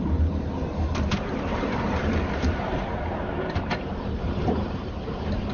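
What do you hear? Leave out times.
Miniature railway train running along its track, heard from on board: a steady running noise of wheels on rails, with scattered clicks and knocks.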